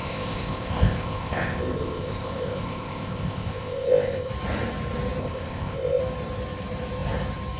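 Pere Marquette 1225, a 2-8-4 Berkshire steam locomotive, standing at rest: a steady hiss and hum with a few faint knocks.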